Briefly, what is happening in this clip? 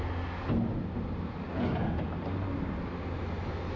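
Heavy diesel engine of a Volvo A30C articulated hauler running steadily while a log loader fills its bunk.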